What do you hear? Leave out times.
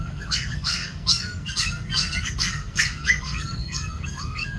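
A litter of young puppies yipping and squeaking: many short, high-pitched calls in quick runs.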